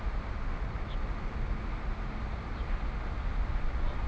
中山區大佳里, Taipei City - Aircraft flying through
Aircraft flying through, Traffic Sound, Binaural recordings, Zoom H4n+ Soundman OKM II
15 February 2014, 15:58